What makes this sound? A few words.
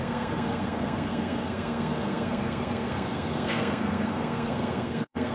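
machine hum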